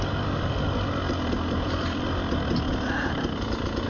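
Dirt bike engine running steadily as the bike rolls along a trail.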